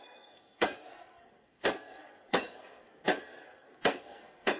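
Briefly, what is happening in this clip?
Gunshots in a cowboy action shooting stage.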